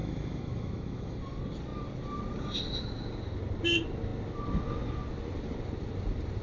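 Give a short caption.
Motorcycle running along at road speed, its engine a steady low rumble under wind and road noise.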